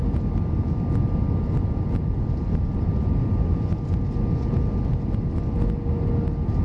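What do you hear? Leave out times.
Steady cabin roar of an Airbus A320 descending on approach with flaps extended, heard from a window seat over the wing. A faint steady whine runs through it.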